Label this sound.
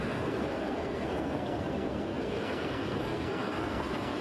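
freight train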